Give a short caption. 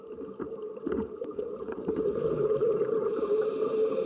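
Scuba diver breathing through a regulator underwater.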